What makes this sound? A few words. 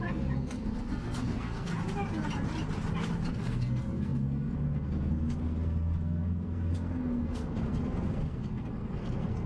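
bus engine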